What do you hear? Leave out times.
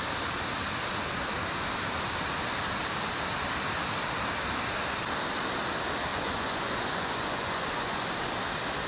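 Loud, steady rush of whitewater in a mountain creek, like a cascade or rapid.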